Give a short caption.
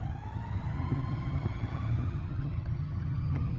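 Garbage truck driving and accelerating.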